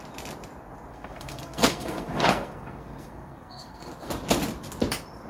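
Short, sharp swishes and slaps from a person's kung fu movements, the clothing and feet moving with the strikes and steps. They come in two pairs, each half a second apart: one about one and a half seconds in and the other about four and a half seconds in.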